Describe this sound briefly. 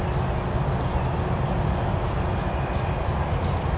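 Steady jet engine noise from a DHL Boeing 757 freighter rolling along the runway.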